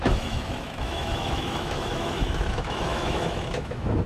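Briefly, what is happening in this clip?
Wind buffeting the microphone and water rushing along the hull of a sailing yacht moving fast under sail.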